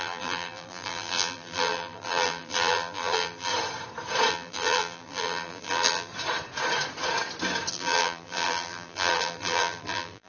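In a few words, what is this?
spatula in pan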